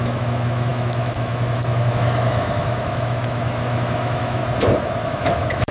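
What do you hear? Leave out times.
Steady hum of a laboratory analytical instrument running, with a fainter high whine above it and a few sharp clicks.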